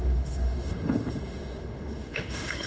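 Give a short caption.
Walnut shell being broken apart and picked over by hand: soft crackling and handling noise.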